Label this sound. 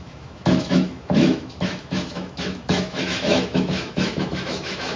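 charcoal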